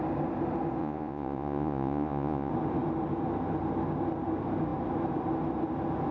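Jet airliner cabin noise in cruise: a steady rush of airflow and engine drone with a constant low hum.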